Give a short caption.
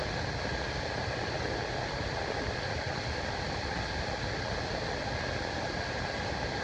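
Steady running noise inside a KiHa 48 diesel railcar under way: wheels on rail and engine blending into a continuous roar with a faint steady hum over it.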